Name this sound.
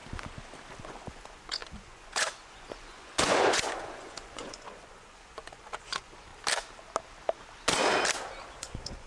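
shotgun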